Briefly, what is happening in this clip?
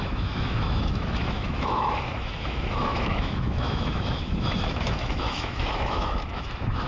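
Wind rushing over the microphone of a mountain bike's rider-mounted camera while the bike descends a dirt singletrack at speed. Tyres roll over dirt and stones, with short clatters from the bike as it hits bumps.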